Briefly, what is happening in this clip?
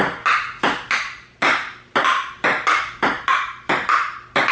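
Table tennis rally.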